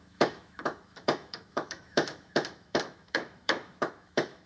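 Hammer striking a wooden balcony railing slat: a steady run of about a dozen blows, two to three a second.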